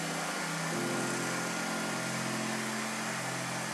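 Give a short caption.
Robot vacuum running across a wooden floor: a steady motor hum with a whirring hiss.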